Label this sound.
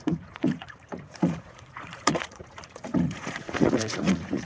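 plastic bag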